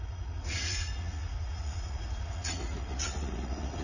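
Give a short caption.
Twin WDG-4D diesel locomotives' two-stroke engines running with a steady low throb as they pull a goods train away, growing louder as they come closer.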